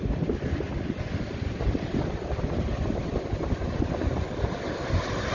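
Ocean surf breaking and washing over exposed coral rock at high tide, with wind buffeting the microphone in uneven low rumbles. Near the end the hiss of a breaking wave grows louder.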